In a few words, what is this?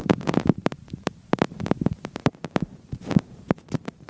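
mini basketball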